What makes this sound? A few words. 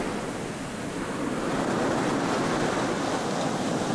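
ocean waves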